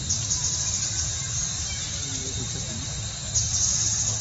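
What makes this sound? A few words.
insects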